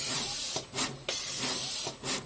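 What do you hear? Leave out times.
Autoronic SMT pick-and-place machine running as it assembles a circuit board.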